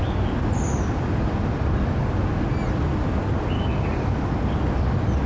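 Steady low background rumble outdoors, with faint, short high chirps of small birds scattered through it.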